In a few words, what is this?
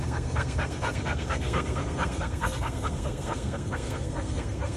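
panting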